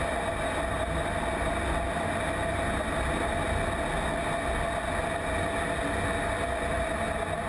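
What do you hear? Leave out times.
F-16 fighter's jet engine and rushing airflow heard from inside the closed cockpit: a loud, steady noise with a constant whine over a low rumble.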